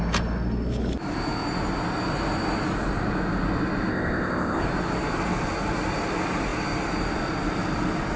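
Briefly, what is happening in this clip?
Lexus IS300 driving slowly, heard from inside the cabin.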